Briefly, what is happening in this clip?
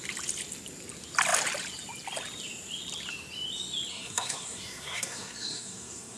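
Riverbank ambience: water trickling and lapping at the bank, small birds calling, and scattered clicks and knocks from gear being handled.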